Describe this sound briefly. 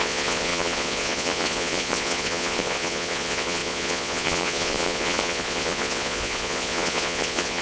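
Steady rain: an even hiss made up of countless small drop impacts, unchanging throughout.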